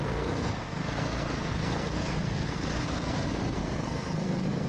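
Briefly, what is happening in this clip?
Two Tillotson single-cylinder go-kart engines with Stage 1 performance kits, headers and mufflers, running under load as the kart drives over dirt and grass.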